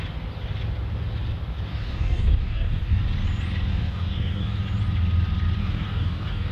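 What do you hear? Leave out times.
Freight train of empty oil tank cars rolling by with a steady low rumble.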